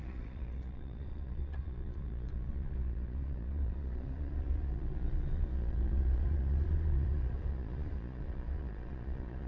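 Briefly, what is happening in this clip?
Road and engine rumble heard from inside a moving car's cabin.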